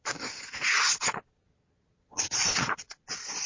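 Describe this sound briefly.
Irregular bursts of crackling, rustling noise close to the microphone, about six clusters coming and going.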